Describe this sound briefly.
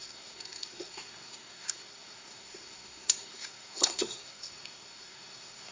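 Side cutters clicking and snipping on the wires and metal tabs of a cordless-drill battery pack as its terminal connector is cut free. Faint small clicks come throughout.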